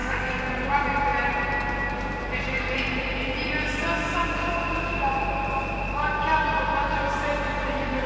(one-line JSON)
{"title": "Pont en U, Bordeaux, France - BDX Gare 01", "date": "2022-08-10 15:45:00", "description": "train station\nCaptation : ZOOMH6", "latitude": "44.83", "longitude": "-0.56", "altitude": "15", "timezone": "Europe/Paris"}